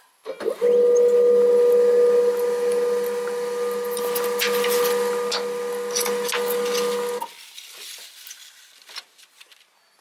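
HP desktop printer running for about seven seconds: a steady motor whine with a few sharp clicks near the middle, starting about half a second in and stopping abruptly.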